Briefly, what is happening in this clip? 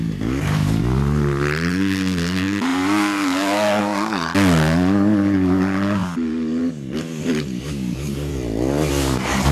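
Kawasaki motocross bike's engine revving hard through a lap of a dirt track.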